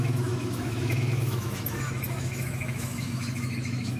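A vehicle engine running steadily at idle, a low even hum, with faint voices around it.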